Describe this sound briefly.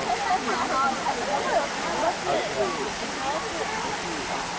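A steady rush of running water, fairly loud, under the overlapping chatter of a crowd of adults and children.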